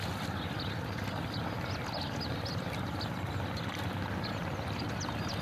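Lake ambience from a moving rowing boat: a steady low rumble, with small birds chirping busily over it and a few light knocks.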